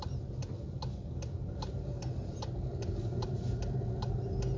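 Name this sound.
turn signal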